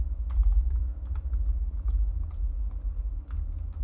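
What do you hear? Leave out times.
Typing on a computer keyboard: irregular keystroke clicks at an uneven pace, over a steady low hum.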